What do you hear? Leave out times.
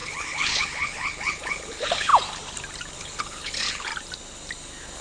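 Water splashing and trickling as a large tambaqui thrashes in a net at the side of a dugout canoe, with forest birds calling over it: a held whistle.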